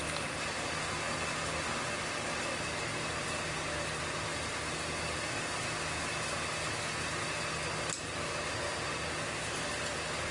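Steady low hum and hiss of kitchen machinery running, with one sharp click about eight seconds in.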